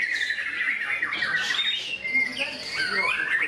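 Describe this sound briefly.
White-rumped shama singing a rapid, unbroken stream of varied whistles, trills and harsh chattering notes.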